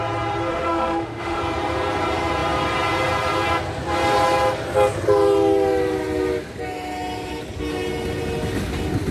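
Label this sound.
train horn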